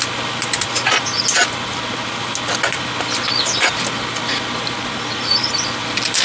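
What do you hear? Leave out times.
Scattered small clicks and light scrapes as a white plastic pill-camera capsule shell and its tiny circuit-board assembly are handled between the fingers, in short clusters, over a faint steady low hum.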